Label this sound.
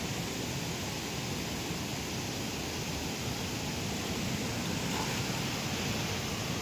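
floodwater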